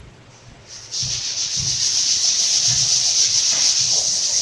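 Eraser wiping a chalkboard: a steady dry rubbing hiss that starts about a second in.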